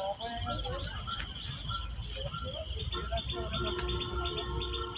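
Birds calling: a short high chirp repeated about three times a second among other warbling calls, over a steady high-pitched hiss and a low rumble.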